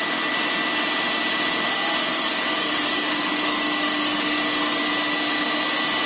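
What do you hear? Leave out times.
MultiCam 1000 Series CNC router spindle cutting foam, with the dust-extraction vacuum on the head running.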